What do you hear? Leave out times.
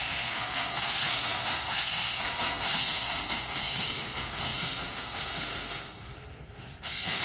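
Small steam locomotive, Poway-Midland Railroad No. 3, venting steam with a loud, steady hiss.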